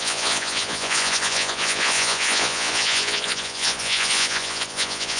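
The plastic bag around a bee fondant cake crinkles and crackles irregularly as gloved hands press the cake down onto the top bars of a beehive's frames.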